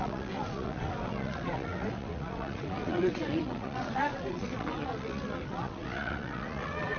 Lisbonne, Portugal - flea market
flea market that takes place every Tuesday and Saturday in the Campo de Santa Clara (Alfama)
Lisboa, Portugal, 20 June 2015, 15:35